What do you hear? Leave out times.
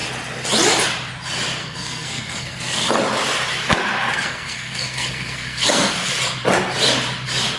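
Radio-controlled monster truck driving on a concrete floor, its motor revving up and down, with repeated sharp knocks and thumps as it hits ramps and lands.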